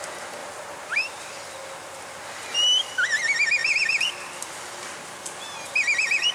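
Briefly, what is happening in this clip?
Short rising whistled chirps and two warbling whistled trills, the first one longer and climbing in pitch.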